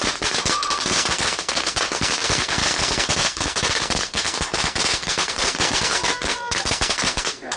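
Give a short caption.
A long string of firecrackers going off in rapid, continuous crackling pops.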